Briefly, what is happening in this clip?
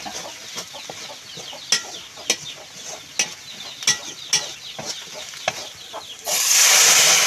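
A metal spatula scraping and clinking against an aluminium pot as onions and spices fry with a faint sizzle.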